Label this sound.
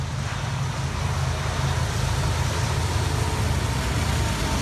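freight train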